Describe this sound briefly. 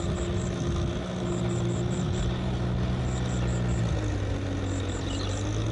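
Kubota tractor's diesel engine running steadily under load while plowing a flooded rice paddy.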